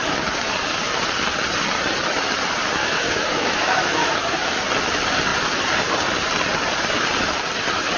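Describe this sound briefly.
Heavy typhoon rain pouring steadily onto a flooded street: a dense, even hiss of rain on standing water that doesn't let up.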